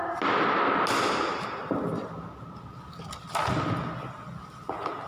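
A handful of sudden knocks and thuds, the loudest about half a second in and the others spread through the rest, each ringing on and fading in a reverberant room.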